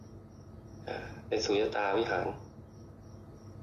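A cricket chirping steadily in the background: a thin, high chirp repeating evenly about three times a second. A man's voice speaks briefly in the middle and is louder than the chirping.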